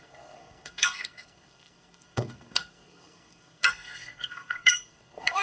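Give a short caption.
Knife cutting potatoes on a hard cutting board: scattered sharp taps and clinks.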